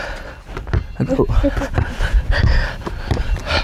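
Sharp thumps about once a second, coming a little quicker near the end, from a basketball bouncing and a player's feet on concrete. Close breathing is picked up on a clip-on lavalier mic.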